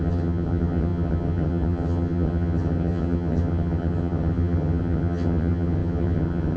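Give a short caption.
Steady in-flight cabin noise inside an Airbus A380-800: a continuous low rumble of airflow and engines.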